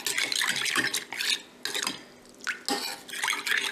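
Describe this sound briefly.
A metal spoon stirring custard powder into cold milk in a bowl, clinking quickly and repeatedly against the bowl's sides.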